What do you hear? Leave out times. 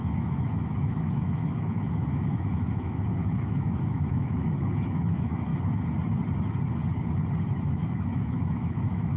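Road and engine noise of a moving Toyota car heard from inside its cabin: a steady low rumble of tyres and engine while driving in traffic.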